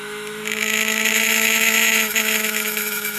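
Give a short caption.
Motorcycle engine running at low, fairly steady revs, its note drifting slowly up and down.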